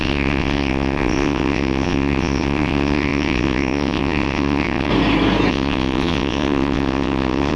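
A truck engine running steadily, a constant low hum, with faint voices in the background.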